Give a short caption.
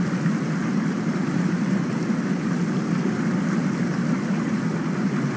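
Recorded rain: a steady, even hiss of falling water with no single drops standing out.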